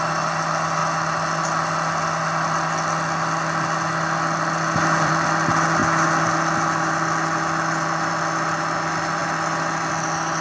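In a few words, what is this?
power drill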